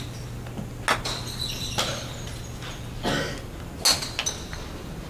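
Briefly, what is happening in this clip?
Golf driver striking a teed ball.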